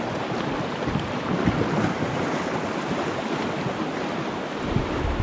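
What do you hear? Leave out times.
Whitewater rapids rushing steadily around a small boat, with gusts of wind buffeting the microphone.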